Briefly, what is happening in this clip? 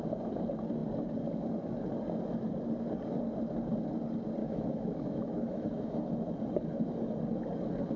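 Steady, muffled underwater drone picked up through an action camera's sealed waterproof housing, with a low hum held at one pitch.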